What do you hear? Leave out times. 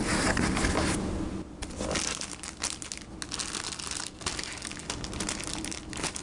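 A cardboard shipping box being handled and torn open, with many irregular scrapes, rustles and clicks.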